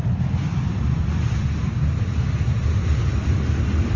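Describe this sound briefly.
Wind buffeting the microphone: a loud, steady low rumble with a hiss above it.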